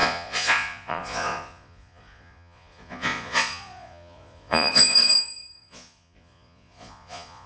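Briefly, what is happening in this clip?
Metal clinks and clanks as tools and rusty motorcycle frame parts are handled and set down on a tiled floor, in short separate knocks and rattles.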